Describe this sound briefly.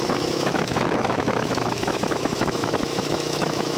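1993 Honda XR200R's single-cylinder four-stroke engine running steadily as the bike rides along a dirt road, with wind on the microphone.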